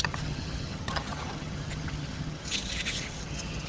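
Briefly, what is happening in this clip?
Cuttlefish-bone casting mould being worked and broken apart by fingers.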